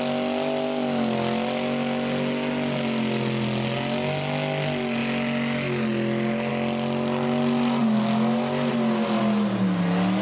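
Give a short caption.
Rat rod pickup's engine held at high revs in a burnout, its rear tyres spinning and smoking.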